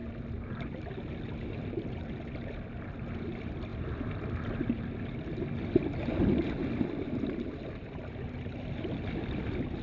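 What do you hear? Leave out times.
Muffled underwater rush and gurgle of water streaming past a camera held beneath a moving sailboat's hull, mostly low-pitched.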